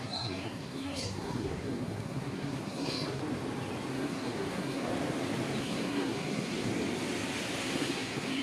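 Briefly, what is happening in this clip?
Caged domestic pigeons fluttering and flapping their wings against the wire mesh, a continuous rustle of wingbeats and movement.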